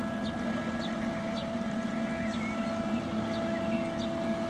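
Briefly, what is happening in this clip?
Steady low drone of a ship's diesel engine passing through the open bridge span.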